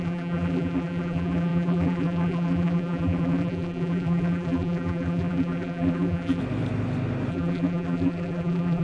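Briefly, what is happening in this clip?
Steady drone of diesel farm machinery heard from inside a tractor cab, with a Case IH 1660 combine harvesting corn close alongside.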